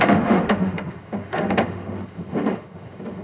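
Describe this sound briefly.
Gas-engine bandsaw mill running, its blade cutting through a large red oak log, with the noise coming in uneven surges over a steady low hum.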